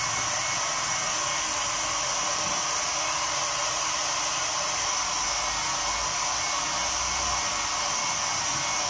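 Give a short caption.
Handheld heat gun blowing with a steady hiss, drying freshly printed water-based ink on the shirts.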